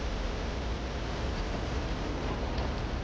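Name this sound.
rushing water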